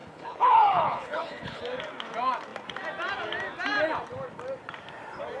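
A single sharp pop of a pitched baseball into the catcher's mitt, then a loud shouted call about half a second in, followed by several voices calling out.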